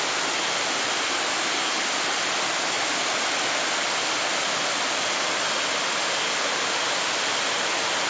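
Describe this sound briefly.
Steady, even rush of a waterfall's falling water, unbroken and without changes in level.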